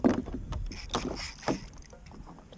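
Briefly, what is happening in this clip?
Water splashing and knocks against the side of a kayak as a hooked fish is fought close in.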